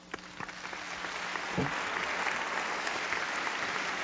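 Audience applause that starts as a few scattered claps and swells within about two seconds into steady, dense clapping.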